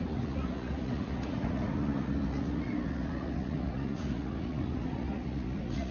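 Steel looping roller coaster train running on its track, a steady low rumble, with voices of people around.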